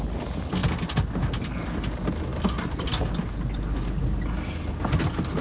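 A van's cabin while it drives slowly over a bumpy, rutted dirt track: a steady low engine and road rumble, with frequent rattles and knocks from the van's body and loose contents jolting over the bumps.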